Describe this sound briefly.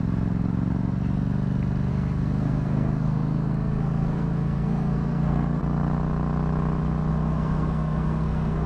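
Yamaha MT-07's 689 cc parallel-twin engine running while the bike is ridden along a dirt road. The engine note shifts in pitch a few times as the throttle and gears change.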